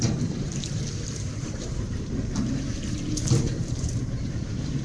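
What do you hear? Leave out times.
Steady low rumble of wind on the microphone and sea water moving around a small boat.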